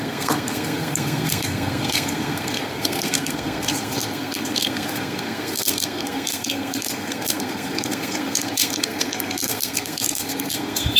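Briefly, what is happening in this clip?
Small plastic action-camera mount parts and zip-lock bags being handled.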